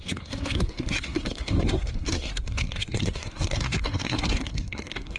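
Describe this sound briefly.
A Weimaraner's paws crunching and scattering loose gravel as it walks, a dense run of crackling steps.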